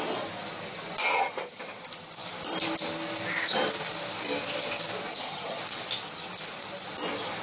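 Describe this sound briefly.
Urad dal fritters sizzling as they deep-fry in hot oil in a kadai.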